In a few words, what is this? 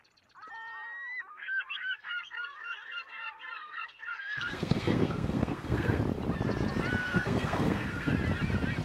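birds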